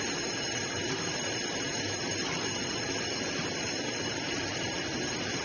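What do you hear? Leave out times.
Wire mesh belt shot blasting machine running: a loud, steady mechanical din from its blast wheels and motors, with several steady high-pitched tones over it, as metal parts are carried through on the belt.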